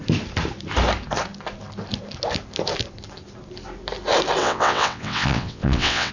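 Fingers twisting and pulling through hair worked with matte paste, a dry, crackly rustling and scraping in irregular strokes. There are a couple of low bumps, about a second in and again near the end.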